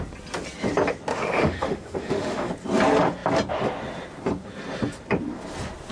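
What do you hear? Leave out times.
Pipe wrench clicking, scraping and knocking against a seized through-hull fitting as it is gripped and worked to break it loose.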